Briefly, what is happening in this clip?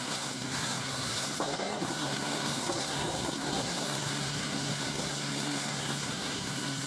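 Supermarine Spitfire's Rolls-Royce Merlin V12 engine running on the ground.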